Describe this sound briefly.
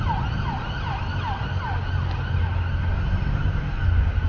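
Emergency vehicle siren.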